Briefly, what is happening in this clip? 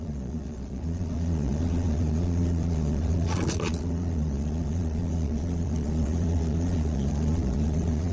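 Steady low hum with a few sharp clicks from a crimping tool's stripping blade scoring and turning on the jacket of a Cat 6 UTP network cable.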